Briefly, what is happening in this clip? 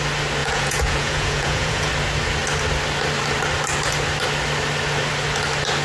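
Scattered, irregular light clicks and taps of a small socket ratchet and cable ring terminals being handled at a motorcycle battery terminal.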